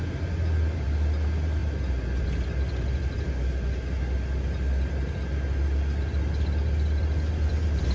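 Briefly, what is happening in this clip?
Inside a moving 2017 IC CE school bus: the bus's engine and drivetrain drone low under road noise, with a thin steady high whine. The engine note shifts pitch a couple of times as the bus changes speed.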